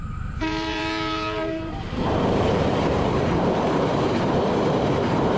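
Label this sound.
train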